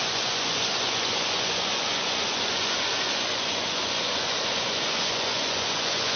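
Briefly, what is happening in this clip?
River water rushing over rock slabs in shallow rapids at the lip of a waterfall.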